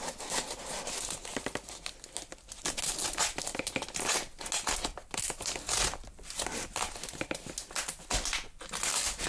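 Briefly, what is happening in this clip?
Plastic mailer envelope crinkling and tearing as it is cut and pulled open with a folding knife, in irregular bursts of rustling.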